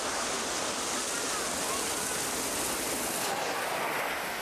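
Steam-hauled mainline train behind the A1 Pacific 60163 Tornado passing close by: a steady, loud rush of train noise that eases off near the end.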